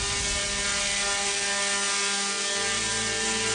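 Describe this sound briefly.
Giant Tesla coil firing, its million-volt arcs discharging along a stream of water.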